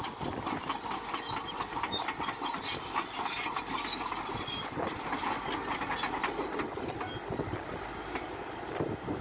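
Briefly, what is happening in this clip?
Caterpillar D6 crawler tractor pulling a plough through the soil: its diesel engine running under load beneath a dense, steady clatter of the steel tracks.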